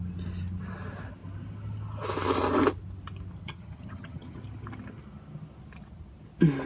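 Close-up eating sounds of instant ramen noodles: chewing with small wet mouth clicks, and one loud slurp of noodles a little over two seconds in.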